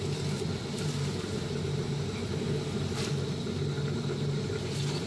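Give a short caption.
Stove burner flame running steadily under an empty wok, a low rumble with a few faint clicks.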